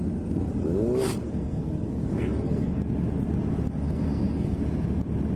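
Yamaha XJ6 inline-four motorcycle engine running at low revs while rolling slowly and stopping among other idling motorcycles, a steady low rumble. A brief voice and a click come about a second in.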